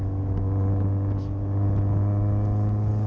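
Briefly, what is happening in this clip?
Supercharged 1.6-litre Mazda Miata four-cylinder (M45 supercharger) pulling through the gears, its pitch climbing slowly in each gear and dropping at several gear changes. Some of the shifts carry a short hiss from the blow-off valve venting boost.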